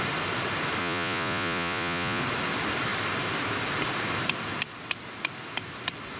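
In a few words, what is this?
hammer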